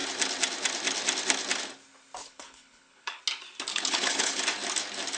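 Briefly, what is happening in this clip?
Overlock machine (serger) sewing an overlock seam along the edge of a fabric lining, in three runs of fast, even stitching.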